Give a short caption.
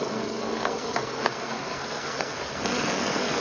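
OO gauge model trains running on the layout: the whirr of small electric motors and the rumble of wheels on track. It builds as a model railcar comes close.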